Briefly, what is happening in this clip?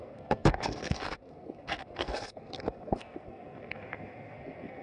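Water rushing and gurgling around an underwater camera housing, muffled and steady.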